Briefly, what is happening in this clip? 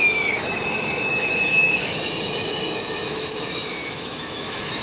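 PKP Intercity ED250 Pendolino electric train running along the platform close by.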